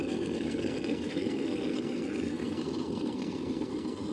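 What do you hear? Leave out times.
Motor and gear drivetrain of a Traxxas TRX-4 RC crawler running steadily at crawling speed, a continuous hum.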